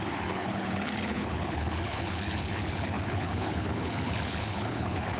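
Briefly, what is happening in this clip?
Engines of several full-size demolition derby cars running and revving together, with occasional bangs of cars hitting each other.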